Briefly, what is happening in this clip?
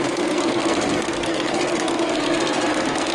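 G-scale model freight cars rolling past at speed on garden-railway track: a steady rattle and rumble of wheels on rails, with a dense run of fine clicks.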